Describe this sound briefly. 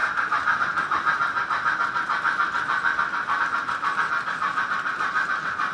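Model train of a B&O EM-1 steam locomotive pulling a long string of hopper cars, running steadily around the layout's track with an even, continuous running noise.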